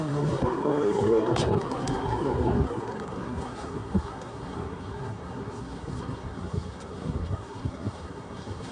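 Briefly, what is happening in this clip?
Steady city street traffic noise heard from a bicycle riding along a sidewalk.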